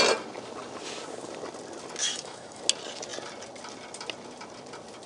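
Soup simmering on low heat in a pot over a wood fire, a steady soft bubbling hiss, with a brief louder burst about a third of half a second in and a few light clicks and knocks.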